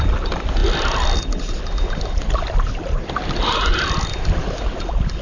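Wind buffeting the microphone with a low rumble, and small choppy waves lapping and washing against the shore in repeated surges.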